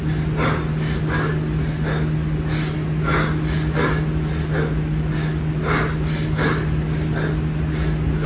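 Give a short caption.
A man breathing hard in quick, repeated breaths in time with his 20 kg kettlebell snatch reps, the laboured breathing of late in a 10-minute set.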